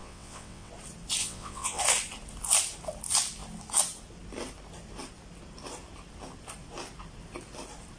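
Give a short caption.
Close-miked eating sounds.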